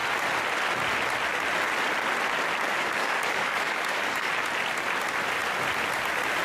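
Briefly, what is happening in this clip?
Theatre audience applauding.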